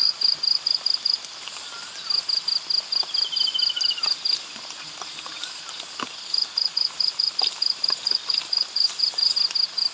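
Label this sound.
insect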